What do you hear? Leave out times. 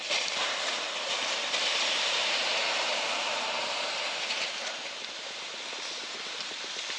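Beer poured into a stainless steel pot of raw Dungeness crabs.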